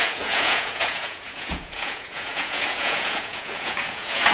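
Crinkling and rustling of gift wrapping and packaging as presents are handled and pulled from a cloth sack, with a soft thump about two seconds in.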